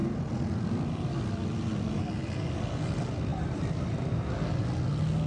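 Off-road side-by-side engine running hard as the vehicle ploughs through deep mud and water, with a steady engine note near the end.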